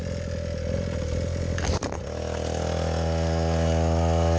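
Small 50cc engine of a Chinese kids' quad bike running slowly, with a clunk about two seconds in. Its revs then rise over about a second and hold at a steady, louder buzz.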